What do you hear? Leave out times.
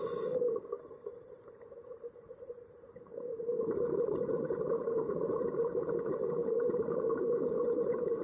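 Slow scuba breathing through an open-circuit regulator.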